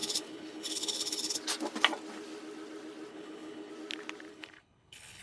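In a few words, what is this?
spray paint can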